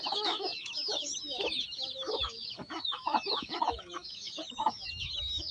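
A brood of ducklings peeping all together: a dense, overlapping run of high, falling cheeps, with a hen clucking low now and then among them.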